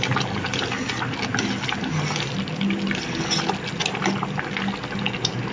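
Thick basmati rice kheer simmering in a steel pot as a spoon stirs it: a faint crackle of small bubbles popping, over a low steady hum.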